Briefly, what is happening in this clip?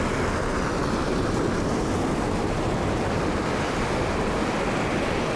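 Surf breaking and washing against the rocks of a jetty, a loud, steady rush of water.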